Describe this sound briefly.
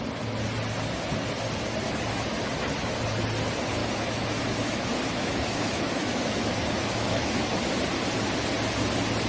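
Steady rushing of a mountain stream: an even, unbroken hiss of running water.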